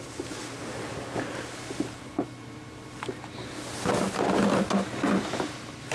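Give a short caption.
A ferret knocking plastic water bottles about.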